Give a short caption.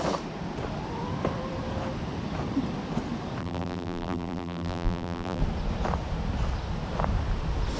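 Wind buffeting the microphone, a steady low rumble, with a few faint scattered clicks.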